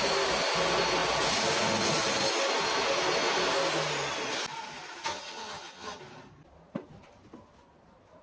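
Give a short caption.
An electric motor-driven tool runs steadily.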